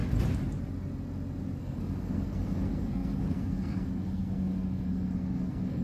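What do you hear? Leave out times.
Interior sound of a single-deck bus under way: steady engine hum and road noise.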